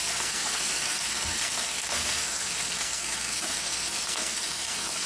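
Chicken pieces sizzling in hot sesame oil in a skillet, a steady frying hiss, with a few faint clicks along the way.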